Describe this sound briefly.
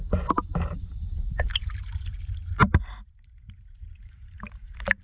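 Water and handling sounds as an action camera is lowered into a garden pond.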